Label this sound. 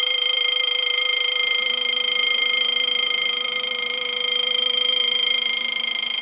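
level crossing bell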